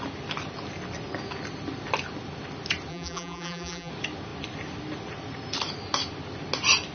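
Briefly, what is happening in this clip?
A metal fork clinking and scraping against a ceramic plate of noodles, in short, irregular taps with pauses between.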